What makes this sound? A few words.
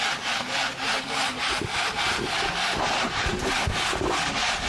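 sieve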